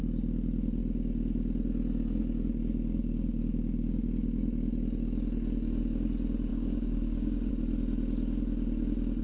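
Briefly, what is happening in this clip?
Honda CBR1000RR inline-four idling steadily through an aftermarket undertail exhaust.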